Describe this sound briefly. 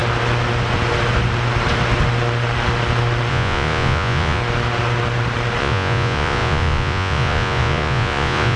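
Drone propellers spinning steadily, a constant low hum with a few higher steady tones, mixed with a continuous rush of wind.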